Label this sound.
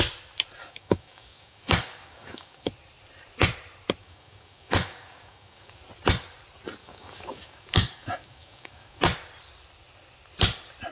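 machete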